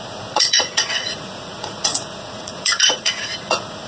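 A metal spoon clinking against a ceramic mug and a stainless steel pot as spoonfuls of water are ladled from the mug into the pot: a series of short, light clinks at an uneven pace.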